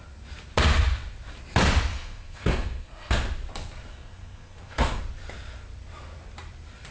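Heavy punching bag being struck hard, five heavy thuds about a second apart in the first half, followed by several lighter knocks.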